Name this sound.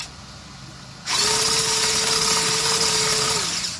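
electric motor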